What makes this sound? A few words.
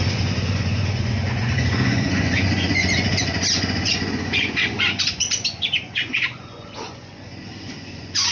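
shrike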